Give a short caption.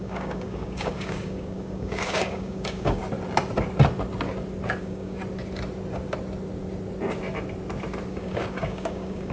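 Irregular clicks, taps and knocks of a Denon MC6000 DJ controller's casing being handled and worked apart, the top panel coming loose from its metal chassis.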